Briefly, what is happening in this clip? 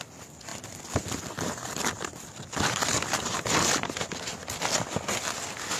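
A large paper envelope being torn open by hand, with irregular paper rustling, crinkling and tearing.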